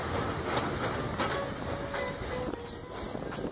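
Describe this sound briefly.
Passenger train running over a steel truss bridge: a steady rumble of wheels on rails, with frequent clicks and clacks.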